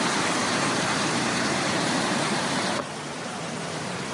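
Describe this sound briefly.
Steady hiss of traffic on waterlogged streets, with car tyres churning through floodwater and water rushing along the road.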